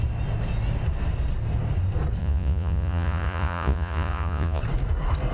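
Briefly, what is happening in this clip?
Steady low rumble of road and engine noise inside a car at motorway speed.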